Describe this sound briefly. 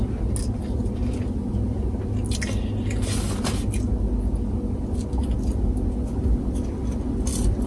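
A person eating a Raising Cane's meal: chewing, with crunchy bites now and then, over a steady low hum.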